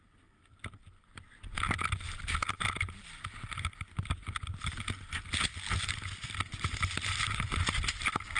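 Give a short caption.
Wind rushing and buffeting over a body-worn camera's microphone during a fast ski descent, mixed with the skis sliding through snow.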